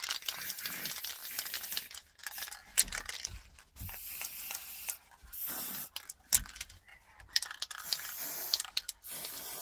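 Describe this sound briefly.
Aerosol spray-paint can spraying black paint in a series of short bursts of hiss, with brief pauses and a few sharp clicks between bursts.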